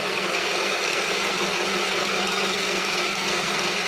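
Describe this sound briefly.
Shaking table driving a model pagoda: its motor runs steadily while the model's loose, sliding floor joints rattle and knock against the central pillar.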